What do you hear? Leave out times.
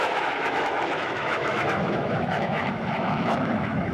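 F-16 Fighting Falcon's jet engine roaring through a fast pass.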